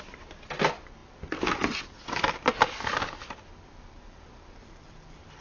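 Plastic blister packs on cardboard backing cards crinkling and clicking against each other as one carded die-cast car is put back and the next is pulled from the stack. The handling starts with a short rustle about half a second in, then a dense run of crinkles until about three seconds in.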